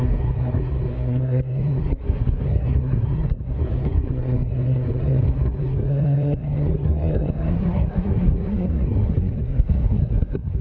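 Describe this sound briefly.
Open-top Mazda MX-5 roadster driven on a race circuit: engine running under heavy wind rush through the open cockpit.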